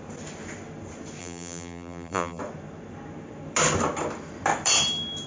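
Steel cooking pots and lids knocked and set down on a gas stove: two light knocks partway through, then a quick run of loud metal clanks near the end, the last leaving a brief ring.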